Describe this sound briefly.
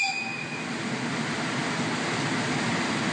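Silver EF510 electric locomotive standing at the platform with a steady hum.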